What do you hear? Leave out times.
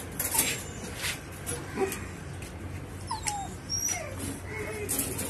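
Mastiff puppies whimpering.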